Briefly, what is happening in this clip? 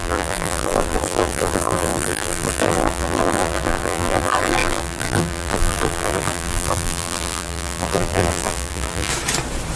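Hands handling cardboard trading-card boxes and crinkly plastic wrap: irregular rustling and crinkling with many scattered clicks and knocks.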